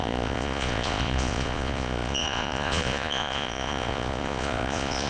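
Indoor futsal game in a gym hall: the ball being kicked and bouncing on the hard floor with several sharp knocks, and sneakers squeaking on the floor twice, about two and a half and three and a half seconds in, all with the hall's echo.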